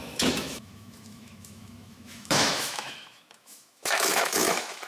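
Crinkling and rustling of a plastic food packet being handled. Two short sharp rustles come first, then from about four seconds in a continuous crackly crinkle.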